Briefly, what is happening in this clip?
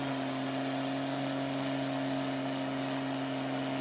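Lifted mud-bog pickup truck's engine held at high revs under full throttle as the truck plows through deep mud: a loud, steady drone whose pitch steps up or down a few times.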